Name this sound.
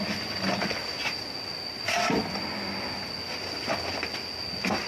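firewood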